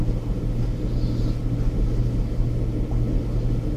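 Steady low background hum, with a brief faint rustle about a second in as the padded cap and fencing mask are adjusted.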